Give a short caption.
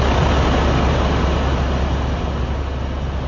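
Helicopter cabin noise in flight: a loud, steady drone of rotor and engine.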